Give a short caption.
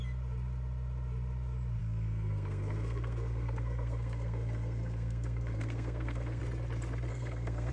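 Komatsu D20P crawler bulldozer's diesel engine running steadily.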